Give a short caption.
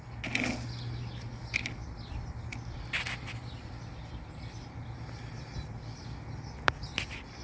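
Light handling of dry dog kibble in a clear plastic container: scattered soft rustles and clicks.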